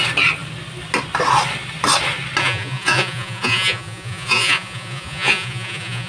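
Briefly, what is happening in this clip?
Metal spatula scraping and tossing bean sprouts and mushrooms around a stainless steel wok in quick, irregular strokes, over a steady sizzle of frying.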